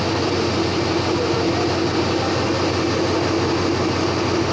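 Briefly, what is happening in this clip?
Diesel-electric locomotive idling at a standstill, a loud steady engine drone with a held low hum.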